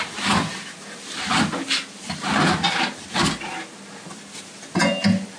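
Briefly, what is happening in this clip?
Irregular soft knocks and rustling as laundry is handled in the open drum of a front-loading washing machine.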